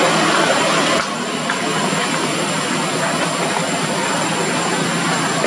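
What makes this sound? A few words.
background noise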